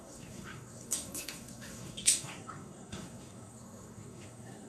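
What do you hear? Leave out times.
Light clicks and taps of hand food preparation with a small kitchen knife.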